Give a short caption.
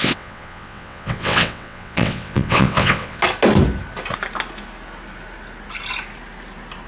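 Packaging and plastic supplement bottles being handled on a counter: irregular bursts of crinkling, rustling and sharp clicks as items are picked up, shown and set down, with short quiet gaps between.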